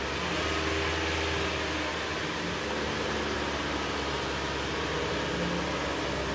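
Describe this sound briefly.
Mitsubishi Lancer running in gear on a hoist with its front wheels spinning freely, a steady drone and whine from the engine, drivetrain and wheel hub that rises and falls with wheel speed, as a suspected worn front wheel bearing is checked.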